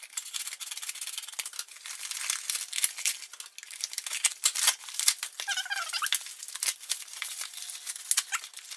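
Scissors cutting open a padded paper mailer, then plastic bubble wrap crackling and crinkling as a packaged box is pulled out and unwrapped, with a few short squeaks of the plastic near the middle and end.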